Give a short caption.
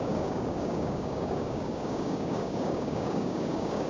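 Steady wind rush on the microphone over the noise of a car driving on an unpaved dirt road.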